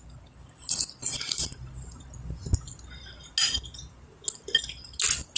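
Close-up mouth sounds of eating spaghetti: short wet lip smacks and slurps while chewing, a few at a time with gaps between.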